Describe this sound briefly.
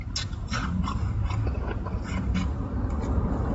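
A person chewing a mouthful of shaved ice, with a rapid, irregular run of crisp crunches as the ice is bitten and ground between the teeth.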